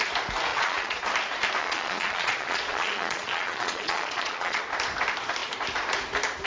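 Audience applauding with sustained clapping, which ends abruptly.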